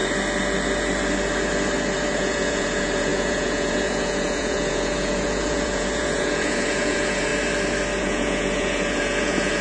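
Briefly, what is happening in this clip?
Electric water pump motor running with a steady whirr and hum.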